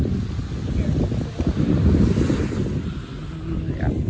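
Wind buffeting the phone's microphone in an uneven low rumble, with small waves washing onto the sand beneath it; the wash swells about two seconds in.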